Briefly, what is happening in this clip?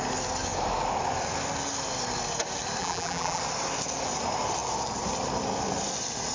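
Engine-driven brush cutter running at high revs, a steady high engine note whose pitch dips and recovers several times as the blade bites into tall grass.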